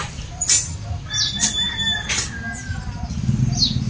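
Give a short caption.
Machete strokes chopping through grass and weeds: sharp swishes and chops at irregular intervals. Birds chirp throughout.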